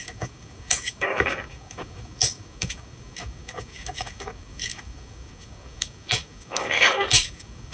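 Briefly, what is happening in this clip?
Scattered light clicks and taps, with a few brief scratchy rustles, from craft tools and paper being handled on a work table.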